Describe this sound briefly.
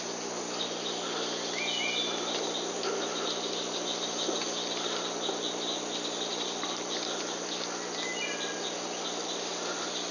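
Steady night chorus of crickets and other insects, a high, even trilling.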